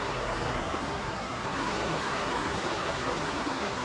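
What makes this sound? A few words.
stream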